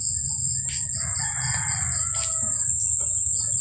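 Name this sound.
rooster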